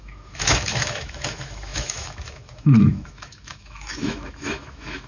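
A paper crisp bag crinkling as a hand reaches into it, then potato crisps crunching as they are bitten and chewed, in short crackly bursts. A brief low sound falling in pitch, louder than the rest, comes near the middle.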